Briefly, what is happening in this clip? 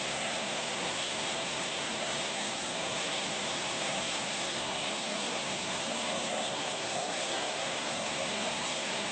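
Rotary bottle filling and capping machine running: a steady, loud hissing whoosh of machinery.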